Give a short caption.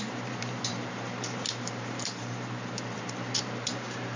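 Hard plastic bike tail light and its broken quick-release clamp being handled.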